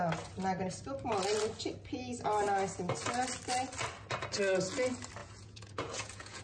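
Clatter of pans and metal utensils, with a few sharp clinks, under voices talking; it goes quieter in the last second or so.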